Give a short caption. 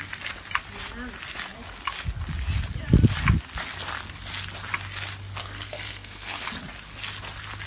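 Footsteps on gravel, an irregular run of small crunches and clicks throughout, over a faint low steady hum.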